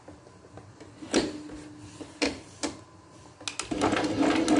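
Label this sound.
sewing machine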